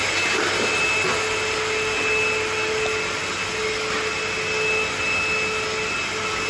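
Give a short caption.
A steady mechanical hum, with a tone that fades in and out and a few faint clicks and knocks scattered through it.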